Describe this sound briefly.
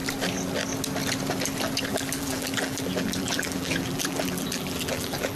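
Beef soup bubbling in a cooking pot, with dense irregular crackling over a steady low hum.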